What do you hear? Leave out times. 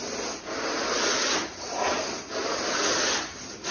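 Carpet rake dragged back and forth through carpet pile: a rhythmic scratchy rubbing, stroke after stroke, with a few dull knocks scattered among the strokes.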